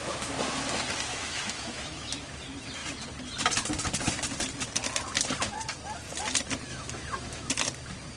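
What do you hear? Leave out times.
Chickens in a coop flapping their wings and shuffling, with a few short calls.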